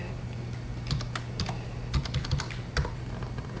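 Computer keyboard typing: about ten quick key clicks in short runs between one and three seconds in, over a steady low hum.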